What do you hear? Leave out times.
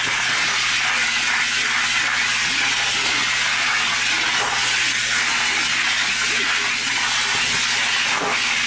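Upholstery extraction machine running: a steady hiss of suction as the hand tool is drawn across a fabric sofa cushion, over a low motor hum.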